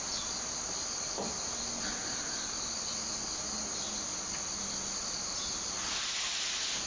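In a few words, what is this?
insects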